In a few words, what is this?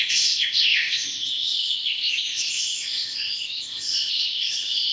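songbirds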